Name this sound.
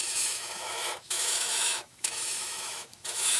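marker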